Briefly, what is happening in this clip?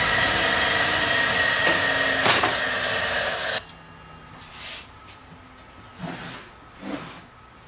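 Radial arm saw motor spinning up with a rising whine.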